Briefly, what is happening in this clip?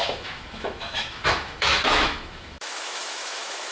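A few sharp knocks and clatters of a dish being handled at an open oven.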